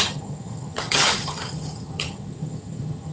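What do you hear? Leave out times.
A few sharp clicks and knocks of kitchen items being handled.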